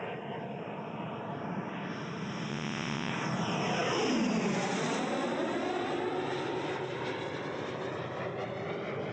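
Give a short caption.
Electric ducted fan (JETFAN-120 PRO with a HET Typhoon motor) of a radio-controlled jet model running at high power in flight.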